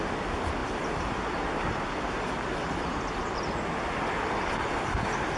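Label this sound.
stream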